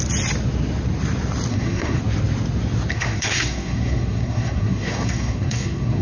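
Scattered short clicks and rustles of small objects being handled, the loudest about three and a half seconds in, over a steady low rumble.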